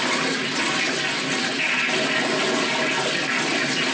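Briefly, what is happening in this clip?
Commercial toilet flushing without stopping: water rushes and swirls steadily into the bowl with no pause. The flush will not shut off, a malfunction of the flush valve.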